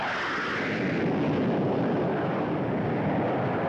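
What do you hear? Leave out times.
Vickers Valiant jet bomber flying past with its four turbojets running.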